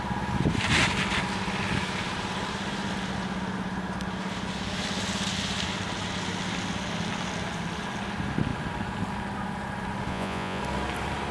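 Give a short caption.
Nissan NV350 Caravan van's engine idling with a steady hum, broken by a few brief knocks.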